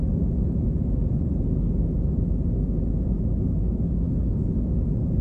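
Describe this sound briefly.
Steady low rumble of an Airbus A320-200 heard from inside the cabin, its jet engines running as the aircraft rolls along the ground.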